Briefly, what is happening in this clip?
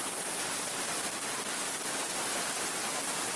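Heavy rain pouring down on the station platform and its canopy roof: a dense, steady hiss.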